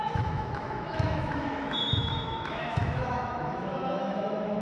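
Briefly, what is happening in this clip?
A volleyball bounced repeatedly on a hard gym floor as the server prepares.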